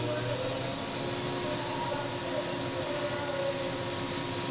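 Spindle of a 20-year-old Hurco VM1 CNC vertical milling machine spinning at about 8,000 rpm: a steady high whine over a hum, rising slightly in pitch during the first second as it comes up to speed, then holding. It sounds really good, a smooth healthy spindle run.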